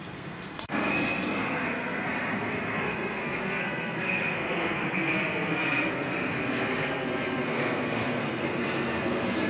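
Jet airliner climbing out overhead after takeoff, its engines running at climb power. A high whine sits above the engine noise and slowly drops in pitch, and the sound jumps louder about a second in.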